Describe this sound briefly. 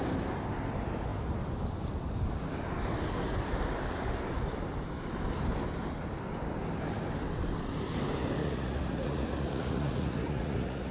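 Wind blowing over the microphone and small waves washing on a sandy beach.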